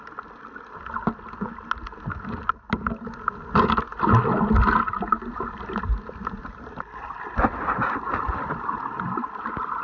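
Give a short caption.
Muffled water sloshing and gurgling around a camera in the water, with frequent irregular knocks and low thumps throughout.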